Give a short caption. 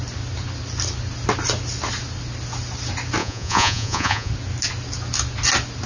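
A knife cutting and prying at the plastic clamshell packaging of a RAM kit, making a string of short scrapes and crackles of plastic.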